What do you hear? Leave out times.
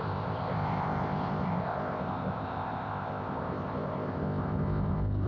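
Road traffic noise.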